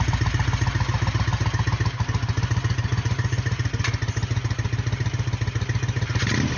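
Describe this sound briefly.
Homebuilt air-cooled V-twin motorcycle engine idling with a steady beat.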